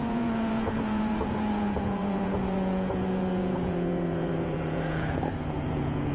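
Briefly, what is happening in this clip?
Yamaha YZF-R6 inline-four engine under way on the road, with rushing noise throughout.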